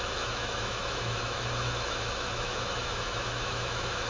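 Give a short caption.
Steady whooshing fan noise with a low electrical hum from running microsoldering bench equipment, unchanged throughout; no scraping is distinct above it.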